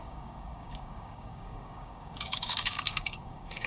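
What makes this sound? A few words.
chewing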